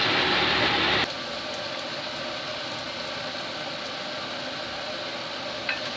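Batter-coated sweet potato strips sizzling in hot frying oil, a steady hiss. The sizzle drops suddenly to a quieter level about one and a half seconds in, and there is a single faint click near the end.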